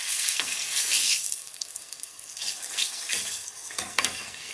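Breaded sweet potato and goat cheese croquettes bubbling and sizzling in hot oil in a saucepan. The sizzle is loudest for the first second and a half, then quieter. About three seconds in come a few short sharp knocks as a metal slotted spatula goes into the pan.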